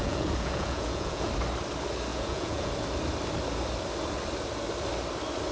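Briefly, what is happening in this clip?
Jeep Wrangler JL engine running steadily under way.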